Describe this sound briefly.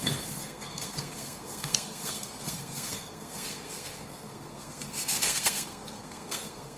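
A few light knocks and scrapes as a round cutter is pressed through rolled pizza dough on a wooden board.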